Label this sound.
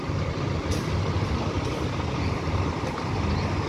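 bus engine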